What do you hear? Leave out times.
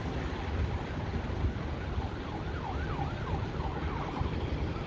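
Fire truck siren yelping.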